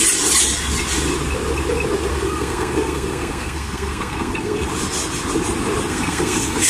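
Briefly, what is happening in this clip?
A harnessed bull running laps around a well, with the rig it pulls making a fast rhythmic hissing rattle.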